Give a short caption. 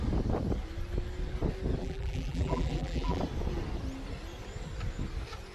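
Radio-controlled racing trucks running on a dirt oval, their motors whining up and down in pitch as they accelerate and slow for the turns, over a heavy low rumble. About four short high beeps sound during the run.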